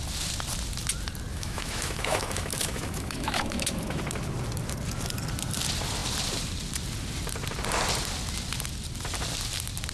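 A large fire burning, with sharp crackles and pops over a steady low rumble. There is a louder rushing swell about three and a half seconds in.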